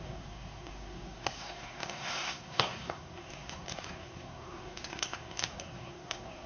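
Shrink-wrapped Blu-ray case being handled: the plastic wrap crinkles and the case gives several sharp clicks and taps, the loudest about two and a half seconds in.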